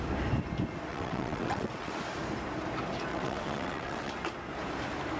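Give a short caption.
Boat engine running steadily under way, with wind on the microphone and water rushing past the hull; a few brief knocks.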